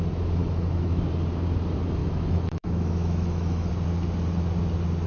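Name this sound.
hum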